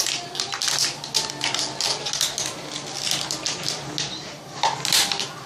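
Thin plastic water bottle crackling and crinkling in quick, irregular clicks as it is squeezed during chugging, with the loudest crackle near the end.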